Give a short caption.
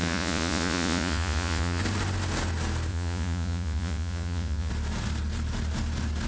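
2017 Arctic Cat CrossCountry 9000 Turbo snowmobile's turbocharged four-stroke triple idling steadily.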